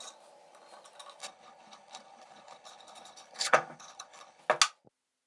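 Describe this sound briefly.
Small hand ratchet clicking as a bolt is tightened into a steel block on a cast-metal housing.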